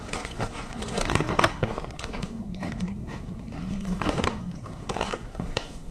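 Foil chip bag crinkling and Doritos tortilla chips crunching as they are bitten and chewed: an irregular run of small crackles and crunches.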